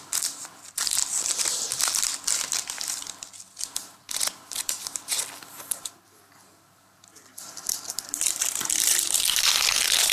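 Foil trading-card pack wrapper crinkling in bursts as it is handled, then torn open by hand, with a louder stretch of tearing and crinkling foil from about eight and a half seconds in.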